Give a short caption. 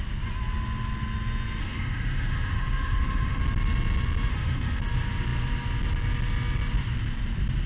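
Race car engine heard from inside the cockpit, pulling hard with revs climbing.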